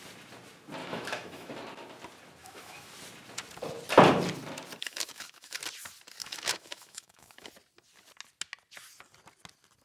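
A single heavy thump about four seconds in, the loudest sound, ringing briefly, with soft rustling before it and scattered faint clicks after it.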